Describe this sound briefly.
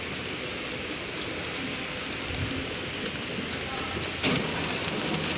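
Horizontal flow-wrap (pillow) packing machine running, wrapping bundles of long nylon cable ties in film: a steady hissing machine noise with many fine clicks.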